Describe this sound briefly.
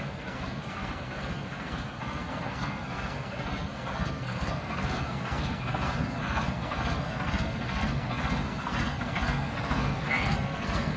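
Swaraj 969 FE tractor's three-cylinder diesel engine running steadily under load as it pulls a heavy trailer of logs, with an even, rapid firing beat that slowly grows a little louder.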